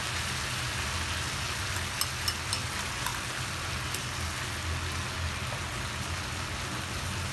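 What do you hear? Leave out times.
Toasted bread cubes sizzling in a hot frying pan as sauce is poured over them and spread, a steady high hiss.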